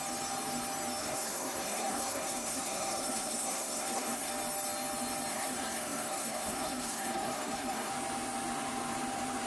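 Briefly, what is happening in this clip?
SCM Morbidelli CX100 CNC machining centre running, its spindle cutting a white panel: a steady high whine of several fixed tones over a constant hiss.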